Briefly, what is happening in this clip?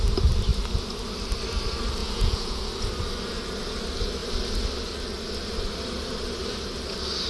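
A colony of honeybees buzzing steadily around an open hive box.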